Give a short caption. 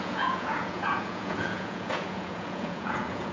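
Mack garbage truck's diesel engine running as the truck moves along the street.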